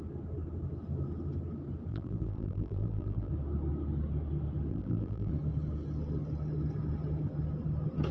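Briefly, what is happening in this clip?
Motor vehicle driving on a highway: steady engine and road rumble, with several brief swells of hiss.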